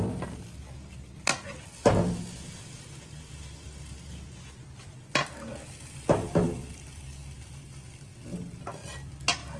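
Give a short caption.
Food sizzling loudly as it is stir-fried in a hot pan, with utensil clicks against the pan.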